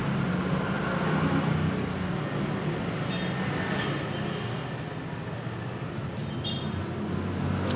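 Steady rumble of road traffic with a low hum, easing a little midway and swelling again near the end, with a few faint clinks of spoons against plates.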